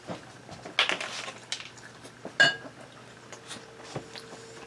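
A few clinks and knocks of kitchen dishes and utensils being handled, the sharpest and loudest about two and a half seconds in with a short ring, with a faint steady hum coming in about halfway through.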